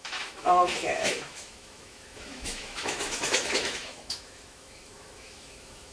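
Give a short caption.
A cardboard shipping box being opened by hand: packing tape ripped off and the flaps and paper inside rustling and crinkling, in repeated irregular bursts.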